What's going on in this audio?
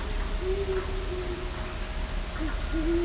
Soundscapes > Nature
Morning ambiance with drizzle , hawks and rooster 12/08/2021
Morning ambience with light rain and hawks
morning-ambience, country, hawks, rooster